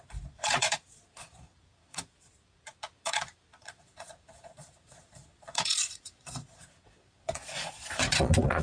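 Small clicks and knocks of a screwdriver working screws out of a plastic RC truck cab, with the plastic body and small parts tapping and rattling as they are handled. A longer burst of rustling and handling noise comes near the end.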